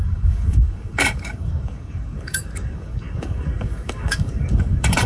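About four light clicks and clinks, spread a second or so apart, over a steady low rumble.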